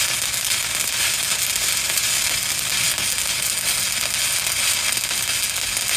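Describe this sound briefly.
Stick-welding arc of a 7018 electrode being dragged up a vertical plate, giving a steady crackling hiss.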